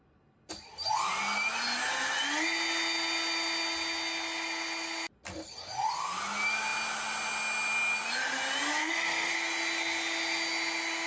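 3D-printed 70 mm electric ducted fan running on a thrust stand. It spins up with a rising whine about half a second in and holds steady at high speed. After a brief break it spins up again in two steps to a higher steady whine, then cuts off just before the end.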